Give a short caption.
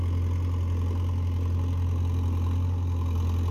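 JCB 3DX backhoe loader's diesel engine running steadily while the backhoe arm digs and lifts soil, the engine note dipping briefly a few times as the load changes. A couple of short knocks are heard along the way.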